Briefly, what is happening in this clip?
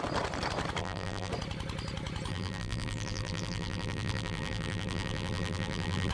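Rapid, steady chugging of a miniature tractor's engine.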